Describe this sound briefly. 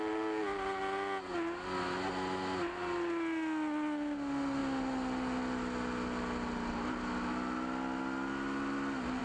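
Aprilia RSV4's V4 engine at high revs under way on a race track, with wind rush on the microphone.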